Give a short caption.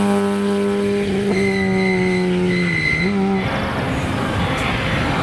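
A Citroën Saxo rally car's engine driving away, its note falling steadily.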